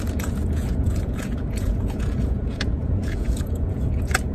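Crispy french fries being chewed, heard as scattered short crunches and mouth clicks over a steady low hum.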